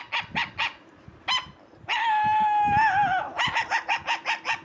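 A man imitating a small puppy with his voice. Quick high yaps come about five a second, then a single yap, then one long whine that wavers and falls near its end, then another fast run of yaps.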